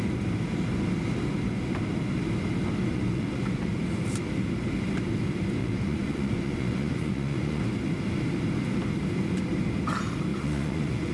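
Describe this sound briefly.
Cabin noise inside a Boeing 737-800 on its descent: a steady low drone of the CFM56 engines and the airflow, with a faint steady high whine above it.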